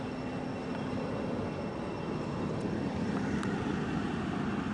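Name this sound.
engine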